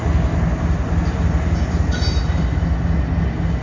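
Diesel-electric freight locomotives passing close by, their engines running with a steady deep rumble, as the train's cars begin to roll past behind them.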